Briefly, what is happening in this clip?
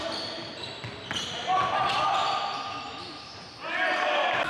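Live basketball game sound in a gym: the ball bouncing on the court among sharp knocks, with players' shouts and calls that no words come through in, all echoing in the large hall.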